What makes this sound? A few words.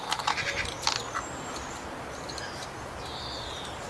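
screwdriver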